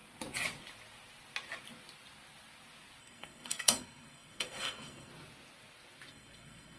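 Serving spoon scraping and clinking against a steel pan and a glass dish as curry is spooned out. There are a few short scrapes and knocks, with one sharp clink about four seconds in, the loudest.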